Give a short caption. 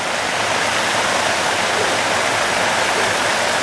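TA-66 high-speed paddlewheel aerator churning pond water.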